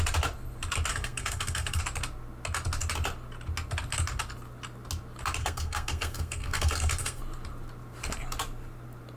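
Typing on a computer keyboard: runs of quick keystrokes in several bursts with short pauses, as a line of code is entered. The typing stops about a second before the end.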